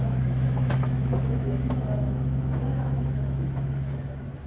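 A steady low hum that cuts off shortly before the end, with a few faint sharp ticks.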